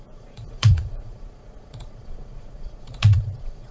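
Two sharp computer mouse clicks about two and a half seconds apart, each with a short low thud, and a few fainter clicks between them.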